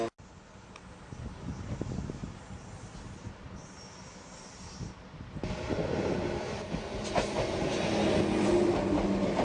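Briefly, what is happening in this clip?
A Transilien double-deck electric train at a station platform, heard in several short cuts.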